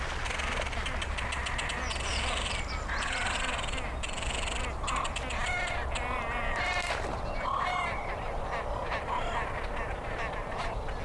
Soundscapes > Nature
AMBBird Great crested grebes nesting and many other birds, in the reeds by a forest, Lindesnäs, Sweden
Recorded 10:10 09/05/25 Along the shore there’s maybe 20 nests made of old reed. Grebes sit in them and swim around, making different noises. However there’s about 10 different other birds heard less prominently in the recording, (including blue tits, different gulls, coots, reed buntings, starlings, geese, blackcaps, and chiffchaffs). In the beginning a train passes and a person walks past in a call, otherwise nothing but birds. Zoom H5 recorder, track length cut otherwise unedited.
Ambience, Black-headed, Bunting, Crested, Forest, Grebe, Gull, Karlskrona, Morning, Nesting, Reeds, Seagull, Sweden, Water